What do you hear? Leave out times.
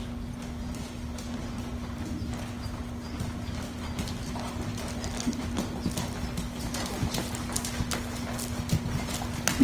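Hoofbeats of a ridden horse moving around an indoor arena on sand footing, a continuous run of soft hoof strikes.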